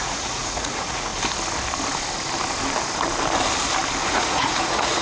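Mountain bike riding through dense, overgrown brush: a steady rustle of leaves and branches brushing past the bike, with irregular clicks and rattles from the bike over rough ground.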